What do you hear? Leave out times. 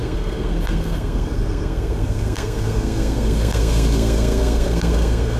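A kitchen knife clicking against a plastic cutting board while shallots are sliced.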